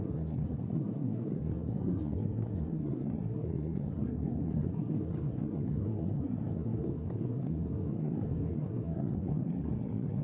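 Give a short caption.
Steady jet airliner cabin noise heard from inside the passenger cabin: an even, deep rush that holds unchanged throughout.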